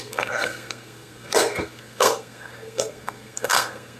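White homemade slime being kneaded and squeezed by hand, giving off sharp pops and clicks about six times at uneven intervals as it is pressed and pulled.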